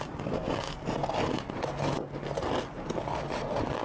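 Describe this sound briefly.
A person crunching and chewing mouthfuls of white shaved ice: a dense, irregular run of crisp crackling crunches.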